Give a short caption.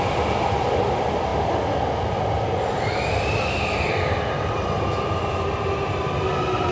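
Hankyu electric commuter train moving through the station.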